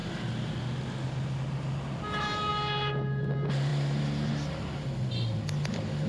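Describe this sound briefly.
Steady city traffic heard from a moving car.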